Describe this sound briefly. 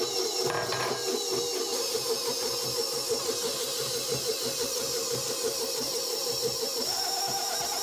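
KitchenAid bowl-lift stand mixer motor running, its beater blade turning through butter-and-egg batter in a stainless bowl.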